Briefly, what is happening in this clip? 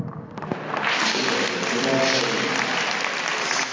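Indoor tennis.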